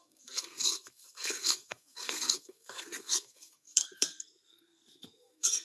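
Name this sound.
batter stirring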